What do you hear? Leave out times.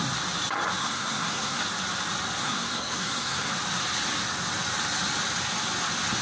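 Chicken curry sizzling steadily in a frying pan as it is stirred with a wooden spatula.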